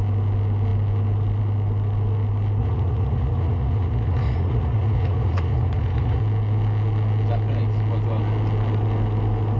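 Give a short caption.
Honda Civic Type R EP3's K20A 2.0-litre four-cylinder engine heard from inside the cabin under steady cruising, with tyre and road noise.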